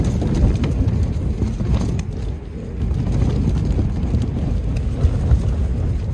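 Wind rumbling on the microphone inside a tent: a steady low rumble with no clear tones.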